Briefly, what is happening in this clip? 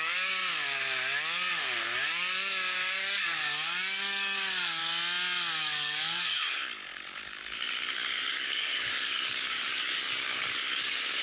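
Stihl top-handle chainsaw cutting into a dead oak trunk.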